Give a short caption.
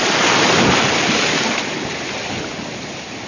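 Small sea waves breaking and washing back.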